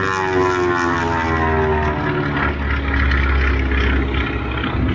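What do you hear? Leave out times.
Twin Pratt & Whitney R-985 radial engines of a 1943 Beechcraft Model 18 (AT-7C) flying an aerobatic pass.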